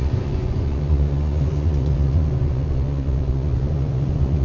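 Steady low rumble of a car being driven, heard from inside the cabin: engine hum and road noise with no distinct events.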